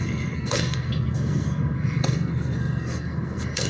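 Badminton racket strikes on a shuttlecock during a rally: three sharp hits about a second and a half apart, over a steady low hum.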